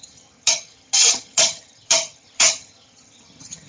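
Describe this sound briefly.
Metal spatula clanking and scraping against a large metal pot while stirring and tossing a big batch of vegetable fried rice: many irregular sharp clinks, with a few longer scrapes.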